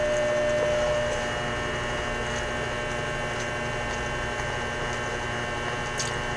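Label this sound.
mains hum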